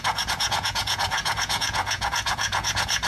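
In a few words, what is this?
scratch-off ticket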